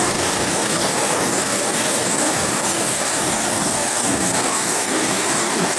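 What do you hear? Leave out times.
Tractor-driven multi-crop thresher running while being fed crop: a loud, steady rushing roar of the threshing drum and blower, with grain streaming out.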